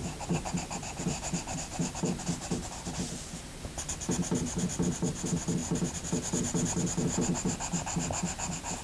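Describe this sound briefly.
Pencil rubbing back and forth on paper in many quick strokes, as in shading a sketch.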